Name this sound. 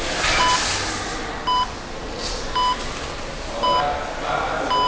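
heart monitor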